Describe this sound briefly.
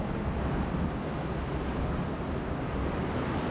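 Churning whitewater of an Intamin river rapids ride rushing around and against a round raft, heard from on board.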